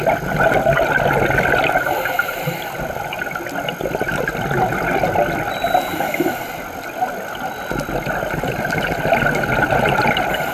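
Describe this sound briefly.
Scuba diver breathing through a regulator underwater.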